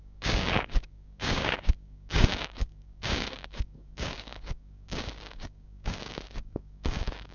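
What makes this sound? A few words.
slime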